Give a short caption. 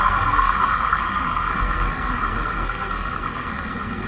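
Southern Pacific 4449 steam train moving away along the track after passing over, heard from the rail: a low rumble and a hum through the rails fade steadily away.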